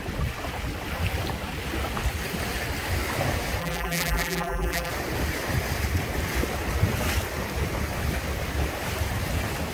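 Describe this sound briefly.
Wind buffeting the microphone over water rushing and splashing past the hulls of a Windrider 17 trimaran under sail in choppy water.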